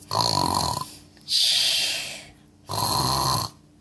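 A person imitating snoring for a puppet character: two rasping snores on the in-breath, with a long hissing out-breath between them.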